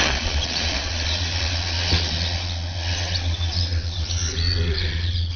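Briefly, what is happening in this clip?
Outdoor rural ambience: a steady low rumble, typical of wind on the microphone.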